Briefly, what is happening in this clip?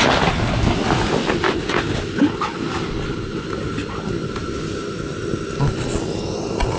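Steady hiss of a portable propane heater inside an ice-fishing tent.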